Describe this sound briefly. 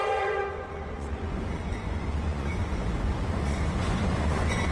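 Norfolk Southern diesel locomotives at the head of a double-stack freight train sound their air horn.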